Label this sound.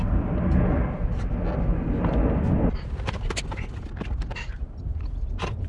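handling noise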